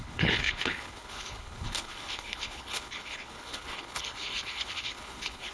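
Two sharp knocks about half a second apart as a scoop of compost is tipped into a plastic plant pot. Then soft scratching and rustling as fingers firm gritty John Innes No. 2 compost with perlite around a seedling.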